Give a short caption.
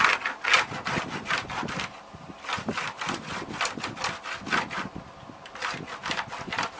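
Pen scratching across a rough fiberglass sheet in many short, irregular strokes as a line is drawn.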